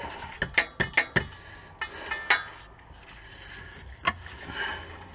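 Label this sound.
hand tools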